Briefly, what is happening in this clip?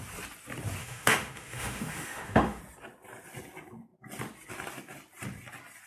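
Plastic bag rustling and crinkling while an air fryer is worked out of its cardboard box, with several sharp knocks and bumps as it is handled.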